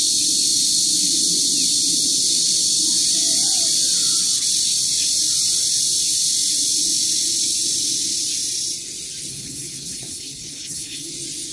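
Steady outdoor ambience: an even high-pitched hiss over a lower hum. The hiss drops somewhat in level near the end.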